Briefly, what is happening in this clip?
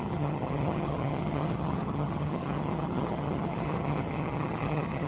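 Motorcycle engine heard from an onboard camera. Its pitch rises and falls several times as the rider accelerates and backs off through a run of bends.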